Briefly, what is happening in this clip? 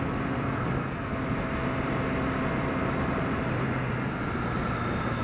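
Motorcycle engine running steadily under load on an uphill highway climb, its note rising slowly, with heavy wind rush over the microphone.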